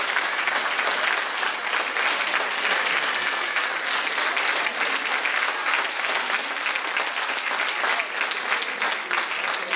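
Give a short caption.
Audience applauding steadily through a curtain call.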